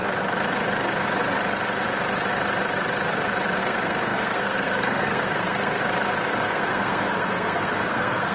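A vehicle engine idling close by, a steady drone with no change in pitch.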